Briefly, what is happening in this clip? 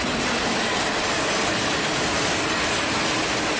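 Container freight train's wagons rolling past, a steady noise of steel wheels running on the rails.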